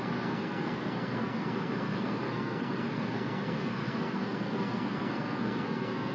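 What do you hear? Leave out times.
Steady, even hum of distant road traffic.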